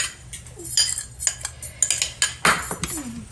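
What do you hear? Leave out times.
A ceramic bowl and a metal fork clinking and knocking.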